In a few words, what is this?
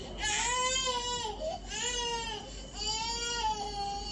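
baby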